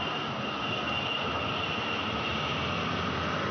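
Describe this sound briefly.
Street traffic at a city intersection: motor scooters and cars passing, with a city bus going by close.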